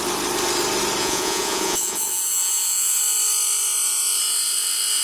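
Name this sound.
bench grinder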